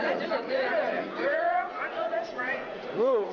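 Several people talking over one another: indistinct conversational chatter.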